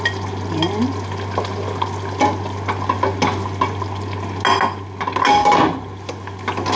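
A plastic spatula stirring vegetables into a stew in a stainless steel pan, knocking and scraping against the metal with scattered clicks and a few louder clatters between about four and a half and six seconds in. A steady low hum runs underneath.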